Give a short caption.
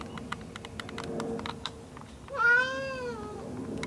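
Cat meowing to be let in.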